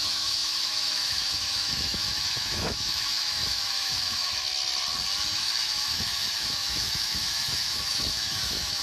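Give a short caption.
Chainsaw in an Alaskan chainsaw mill ripping a slab lengthwise from a large ash log. The engine runs flat out under load, its pitch dipping and recovering as the cut goes on.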